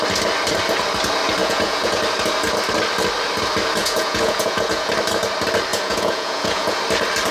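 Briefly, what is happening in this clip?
Vintage Wear-Ever Popcorn Pumper electric hot air popper running: a steady blower whir with a quick, irregular crackle of kernels popping.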